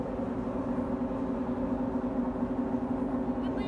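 Steady shop ambience: a low drone with a few held tones under faint, indistinct background voices.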